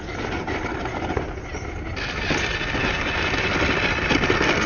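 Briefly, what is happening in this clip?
Electric Axial RC trail truck driving over loose gravel while towing a trailer: its motor and gears whine and its tyres grind on the stones.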